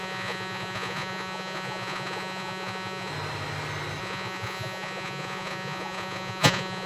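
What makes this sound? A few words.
lathe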